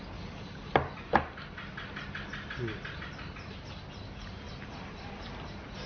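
Two sharp clicks, chopsticks knocking against a plate or bowl, followed by a rapid series of faint high chirps at about four or five a second. A low steady hum comes in near the end.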